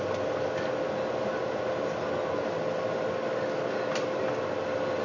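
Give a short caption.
Steady machine drone with a constant hum tone, like a running fan or blower motor, with a few faint light clicks of small parts being handled.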